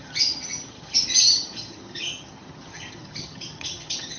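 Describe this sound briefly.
Electric arc welding on a steel window grill: a run of short crackling hisses.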